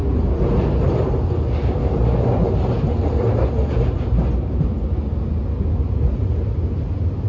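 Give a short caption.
Hiroshima Electric Railway 800-series tram rolling along street track, its wheels rumbling on the rails with scattered clicks.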